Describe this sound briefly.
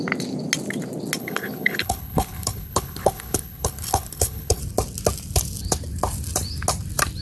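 Knife chopping scallions on a cutting board.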